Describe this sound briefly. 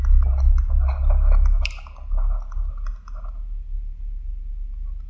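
Stylus tapping and scratching on a tablet screen during handwriting.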